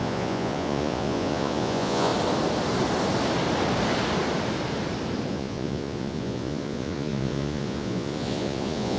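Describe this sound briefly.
Sea surf breaking and washing up a sandy beach as a continuous rush of water.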